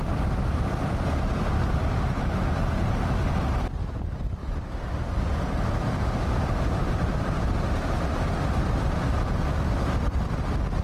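Steady road and wind noise inside a moving car, with a low rumble of wind buffeting the microphone; the hiss briefly thins about three and a half seconds in.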